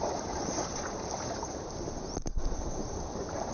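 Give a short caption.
A steady chorus of forest insects, with faint water sounds from the river.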